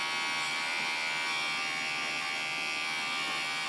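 Electric hair clippers running with a steady buzz, guard removed, the bare blade held against the side of the neck to edge a neckline.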